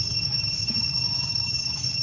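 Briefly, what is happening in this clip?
Insects droning steadily at a high, even pitch, over a constant low rumble.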